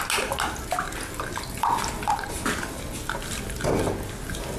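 Coconut powder being mixed into milk in a glass bowl to keep lumps from forming: liquid swishing with irregular light clinks against the glass, and a louder swish about four seconds in.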